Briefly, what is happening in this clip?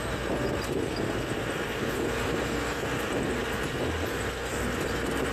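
CJ 550 jeep driving along a rough dirt track, its engine running steadily under the clatter and rattle of the open body, with frequent short knocks as it goes over bumps.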